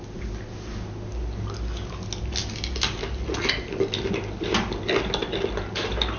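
Close-miked eating of a fried seafood birria taco dipped in sauce. About two seconds in comes a crunchy bite, then wet chewing with irregular crunches and mouth smacks.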